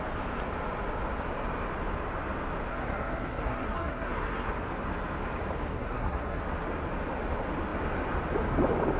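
Steady low drone of the ro-pax ferry Mecklenburg-Vorpommern's engines and ventilation as the ship passes close by. A bird starts calling near the end.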